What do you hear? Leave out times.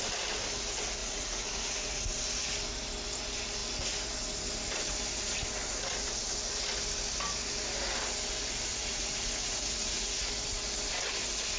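Beef strips sizzling in a nonstick frying pan, a steady frying hiss, while a wooden spoon stirs and scrapes them, with irregular clicks and knocks of the spoon against the pan.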